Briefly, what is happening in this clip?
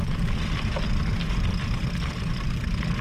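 Wind buffeting the microphone over the rolling noise of an electric mountain bike on a trail, with scattered small clicks and ticks.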